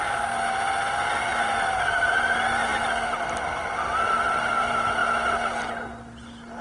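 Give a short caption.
Electric RC rock-crawler truck driving, its motor and gear train whining, the pitch rising and falling with the throttle, as heard from a camera mounted on the truck.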